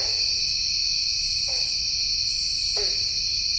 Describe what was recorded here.
Crossing a field full of singing insects to reach a pond. Green frogs in pond.